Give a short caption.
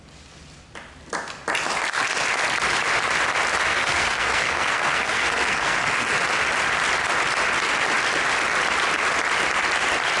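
Audience applauding.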